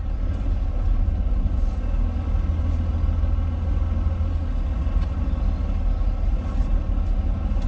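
Semi truck's diesel engine running at low revs, a steady low rumble while the tractor-trailer is slowly backed and straightened.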